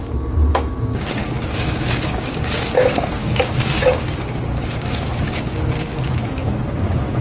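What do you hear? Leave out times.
Kitchen handling sounds. Hands press raw shrimp on a paper towel in a loud rustling, squishing burst early on. A few sharp clicks follow as tongs stir spaghetti in the pot, over a low bubbling rumble from the pasta water.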